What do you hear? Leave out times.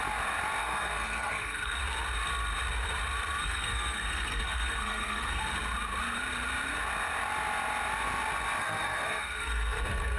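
Sprint car's V8 engine heard from its on-board camera while racing.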